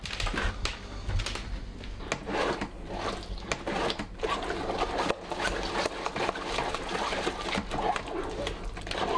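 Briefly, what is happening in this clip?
Blended rosehip purée being rubbed through a sieve by a gloved hand: continuous irregular scraping and squelching of wet pulp against the mesh and wooden frame. It starts with a spoon scraping purée out of a blender jar.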